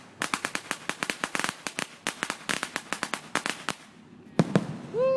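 Aerial fireworks: a rapid run of crackling pops for about three and a half seconds, then two sharp bangs and a loud firework whistle near the end.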